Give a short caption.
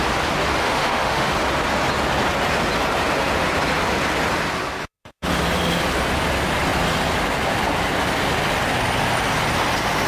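Steady city street traffic noise, cars passing at a road junction, picked up by a camcorder microphone.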